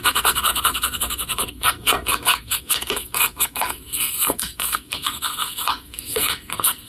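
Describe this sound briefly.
Foam ink blending tool with a wooden handle scrubbing ink onto the edges of a paper card.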